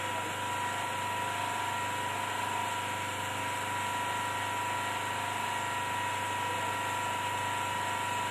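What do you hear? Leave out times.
A steady machine hum with a constant high tone over it.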